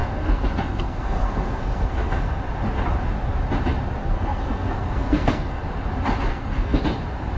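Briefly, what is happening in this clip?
Kintetsu 1010-series electric train running at speed, heard from aboard: a steady rumble of wheels on rail with irregular clacks as the wheels pass over rail joints.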